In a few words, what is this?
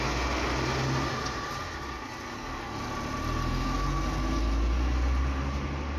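bus engine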